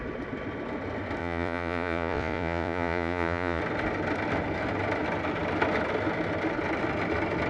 When the large ferry boat that links the small island of Tilos to Piraeus arrives in port, the smaller yachts and fishing boats have to leave their berths while it unloads cars and passengers. this recording captures this process. small boats start engines and leave around 3', Diagoras arrives around 12' and leaves around 23'30". Aquarian audio hydrophone / Tascam DR40